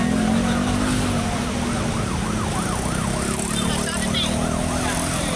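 An emergency vehicle siren in fast yelp mode, its pitch rising and falling about three times a second for a couple of seconds in the middle, over the steady noise of a crowd and traffic.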